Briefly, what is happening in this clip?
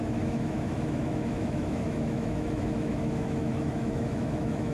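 Forage harvester running at work with a steady drone and a constant hum while chopping maize and blowing it into a trailer.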